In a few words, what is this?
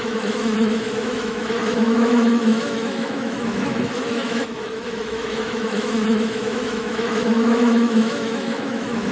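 bees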